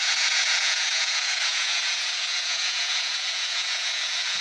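P-SB7 ghost box (spirit box) sweeping radio frequencies, putting out a steady static hiss.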